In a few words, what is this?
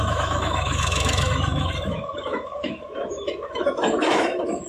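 tractor engine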